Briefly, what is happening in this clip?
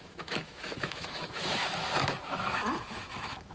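Gloved hands handling a paperboard box and drawing a pair of boxer briefs out of it: scattered light taps, rubs and rustles.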